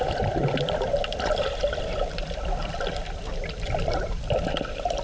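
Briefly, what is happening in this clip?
Muffled underwater sound heard through a camera's waterproof case: a steady wash of moving water and gurgling, with scattered small clicks and pops.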